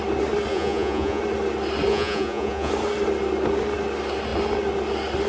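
Steady mechanical hum of a stair-climbing exercise machine running, with soft hissing breaths through a firefighter's full-face breathing mask every second or two.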